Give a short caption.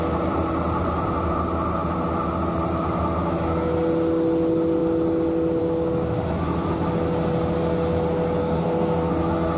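A hammer mill with cyclone and a pellet mill, both three-phase electric, running together while alfalfa is milled and pressed into pellets: a loud, steady hum with several held tones that shift a little in strength.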